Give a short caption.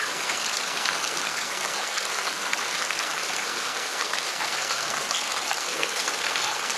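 Shallow rocky creek running steadily over stones, with a few short knocks scattered through.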